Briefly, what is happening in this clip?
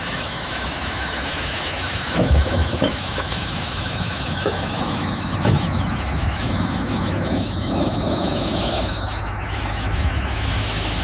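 Steady hiss of a water jet from a hose nozzle spraying through the aluminium fins of a window-type air conditioner's coil.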